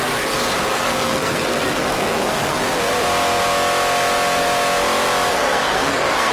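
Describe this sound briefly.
Off-road Trophy Truck's race engine, heard from inside the cab, revving up and dropping back again and again as it accelerates and shifts. It is very loud and overdriven.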